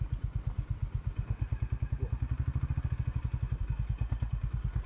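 Honda CB350RS motorcycle's air-cooled single-cylinder engine running with an even beat of about a dozen pulses a second while the bike rolls slowly.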